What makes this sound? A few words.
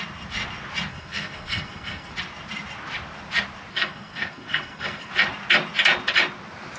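spindle nut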